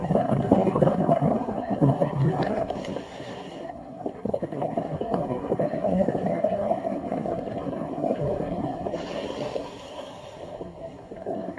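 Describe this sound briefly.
Scuba diver breathing through a regulator underwater.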